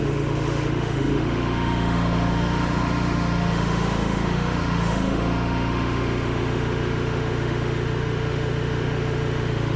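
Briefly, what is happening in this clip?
Mini excavator's engine running steadily while the bucket digs into cattails.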